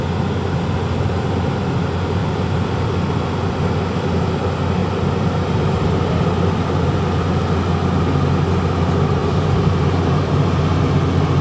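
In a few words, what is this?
excavator engine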